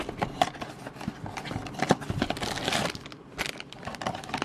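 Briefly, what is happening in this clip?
A black foil blind bag being handled, crinkled and torn open, with dense, irregular crackling and rustling throughout.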